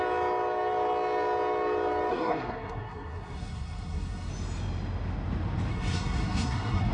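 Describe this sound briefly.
Freight locomotive air horn, several notes at once.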